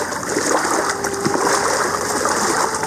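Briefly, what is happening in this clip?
Golden retrievers wading and paddling through a shallow river, the water splashing and sloshing around them in a steady run of splashes.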